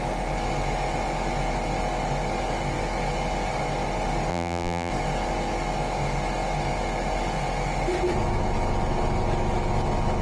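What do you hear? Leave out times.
Electric power sander running with a steady whine, sanding the bilge.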